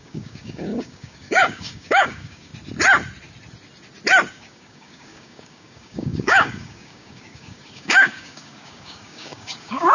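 A puppy barking in short, high-pitched yaps, about eight of them at irregular intervals, the last two close together.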